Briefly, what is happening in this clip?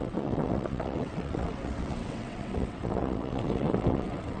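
Wind buffeting the microphone and tyre rolling noise from an electric-converted bicycle riding at about 25 km/h.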